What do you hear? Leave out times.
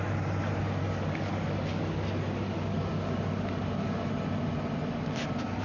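2004 Ford F-150 engine idling steadily, a continuous low hum.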